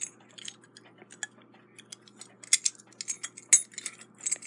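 Small metal clicks and clinks of a steel hand tool working against a clock's brass strike-side great wheel and arbor, as the wheel is taken off the mainspring arbor. The clicks are scattered and come faster and louder in the second half, with a sharper click near the end.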